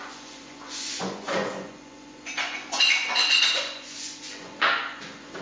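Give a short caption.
Scattered knocks and clatter of kitchen things being handled off to the side, about five of them.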